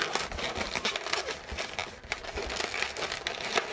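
Inflated latex twisting balloons squeaking and rubbing against each other as they are twisted and pressed together, an irregular crackly run of squeaks.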